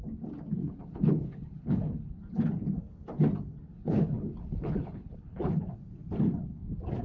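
Small wind-driven waves slapping against the hull of a small flat-bottom boat, a hollow knock about every three-quarters of a second.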